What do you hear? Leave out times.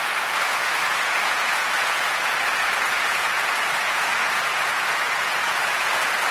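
Large audience applauding in a concert hall: dense, steady clapping that breaks out abruptly and holds at an even level.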